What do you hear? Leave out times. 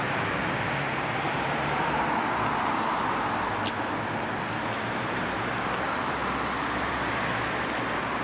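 Steady city street traffic noise from passing cars.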